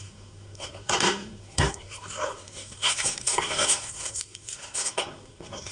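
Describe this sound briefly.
Knife scraping hair and skin off an animal trotter (paya) to clean it, in irregular strokes of scraping and tearing with a few sharper knocks.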